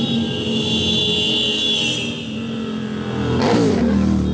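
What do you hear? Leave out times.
Motorcycle engines running and revving.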